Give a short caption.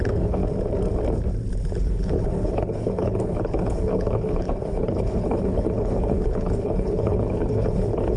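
Cyclocross bike being raced off-road: a steady rush of wind on the microphone mixed with the bike's rolling noise, with no let-up.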